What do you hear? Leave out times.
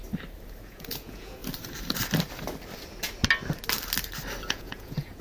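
Kittens eating diced sausage from a plate.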